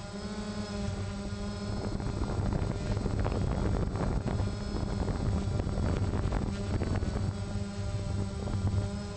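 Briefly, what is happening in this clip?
DJI Phantom quadcopter's electric motors and propellers whining steadily, heard close from the camera slung beneath it, the pitch shifting slightly as the craft manoeuvres.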